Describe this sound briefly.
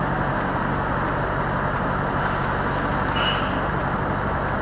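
Volvo FH lorry's diesel engine idling steadily with the truck standing still, heard from inside the cab.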